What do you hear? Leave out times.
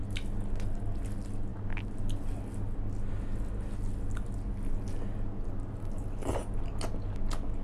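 Close-miked chewing and wet mouth clicks of a person eating rice with dal and soybean curry by hand, along with fingers squishing rice on a steel plate. A steady low hum runs underneath.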